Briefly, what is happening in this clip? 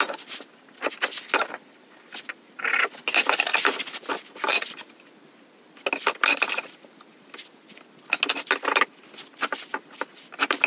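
A pencil scraping lines along a plastic speed square onto wooden blocks, with the square and blocks being set down and shifted on a wooden workbench: short, irregular scrapes and light knocks with pauses between them.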